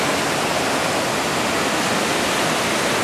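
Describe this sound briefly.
Ocean surf washing up the shoreline: a steady rush of small breaking waves and foam around the feet.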